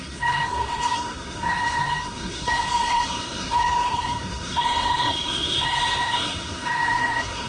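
Railway level-crossing warning buzzer beeping steadily at one pitch, about one beep a second, each beep lasting about half a second.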